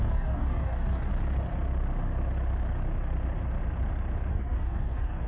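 1961 Massey Ferguson 65's 3.3-litre four-cylinder diesel engine running loud and steady as the tractor pulls a three-furrow reversible plough. The sound cuts in abruptly just after the start.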